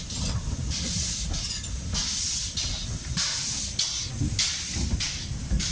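GWR 5700-class pannier tank locomotive No. 4612 moving slowly past, light engine: rhythmic puffs of hissing steam, about one a second, over a low rumble of wheels and motion, with a sharp clank about four and a half seconds in.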